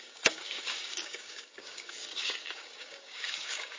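A carp being eased out of a landing net in shallow water: soft rustling of the net and small water movements, with one sharp knock about half a second in.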